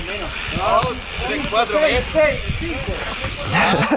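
Mountain bike rolling downhill on a dirt trail: a steady rumble and wind rush on the microphone, with voices talking over it.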